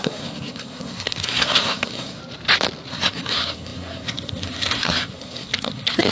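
Hands crushing a porous black concrete disc and crumbling it over a tub of gravel: a handful of sharp, crispy crunches as pieces break, with a gritty hiss of crumbs and sand trickling through the fingers in between.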